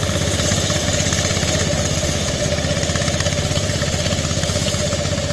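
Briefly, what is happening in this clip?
Small engine of a motorized rice reaper-binder running steadily, growing slightly quieter over the span.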